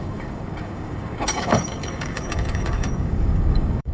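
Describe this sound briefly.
Threaded steel bar clinking and rattling with a ringing metallic sound as it is worked down through the wooden bowsprit.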